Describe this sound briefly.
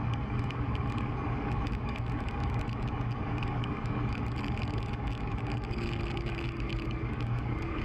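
Steady wind rush on the microphone of a bicycle-mounted camera, with road-bike tyres rumbling on asphalt as the bike rolls along.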